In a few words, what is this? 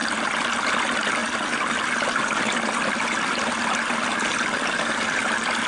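stream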